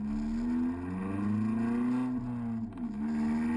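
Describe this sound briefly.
2012 Chevrolet Sonic's 1.4-litre turbocharged four-cylinder through a ZZP cat-back exhaust with no muffler, heard at the tailpipe under load. It pulls hard through three gears, the pitch climbing and dropping at each upshift, eases off to a lighter cruise.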